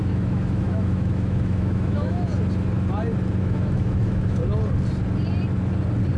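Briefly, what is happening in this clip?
Steady low drone of a vehicle's engine and road noise heard from inside the moving vehicle's cabin.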